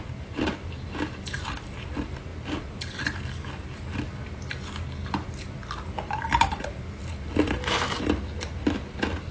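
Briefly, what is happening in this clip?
Clear ice cubes being bitten and chewed: a continuous, irregular run of sharp crunches, a few much louder than the rest.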